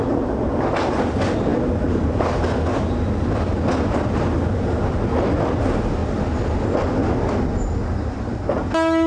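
Train running along the track: a steady low rumble with irregular clicks of the wheels over the rails. Near the end a steady pitched tone sounds for about a second.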